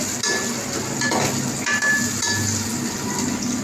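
Sliced onions sizzling in hot oil in a large metal pot while a metal spoon stirs them, clinking and scraping against the pot about five times.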